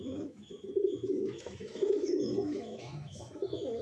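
Homing pigeons cooing in low, drawn-out bouts, the loudest about one and two seconds in.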